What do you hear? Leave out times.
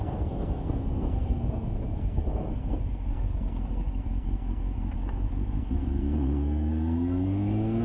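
Honda Hornet CB600F inline-four engine heard from the rider's seat, pulling up through the gears with its pitch rising and dropping back at each upshift.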